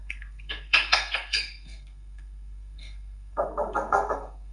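Pet parrot in its cage calling: a quick run of short, sharp squawks about half a second in, then one longer pitched call about three and a half seconds in.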